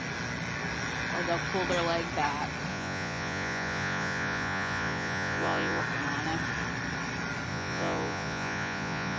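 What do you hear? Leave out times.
Electric dog-grooming clippers running steadily as they shave a small dog's leg, a constant motor hum.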